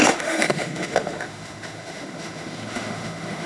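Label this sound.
skateboard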